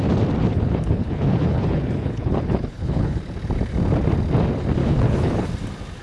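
Wind buffeting the microphone, over the engine of a Nissan GQ Patrol four-wheel drive driving slowly across soft dune sand.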